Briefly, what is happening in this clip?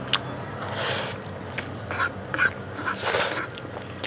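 Close-miked eating of spicy fried instant noodles: chewing and mouth sounds, a metal fork clicking and scraping on a wooden board, and three loud breathy slurps or breaths, over a low steady hum.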